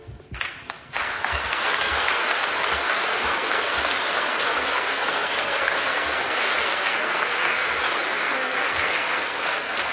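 Audience applauding, starting about a second in and holding steady.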